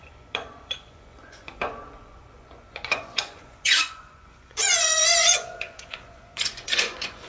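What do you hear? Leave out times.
A new front wheel bearing and steering knuckle being pressed over a 1998 Ford Contour's hub in a hydraulic shop press.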